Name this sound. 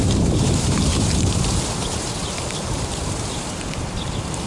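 ambience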